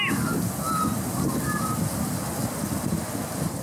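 A flock of sheep moving through long grass, making a steady low shuffle and rustle of hooves and bodies. Right at the start a bird gives a short loud call, and a few brief whistled notes follow in the first two seconds.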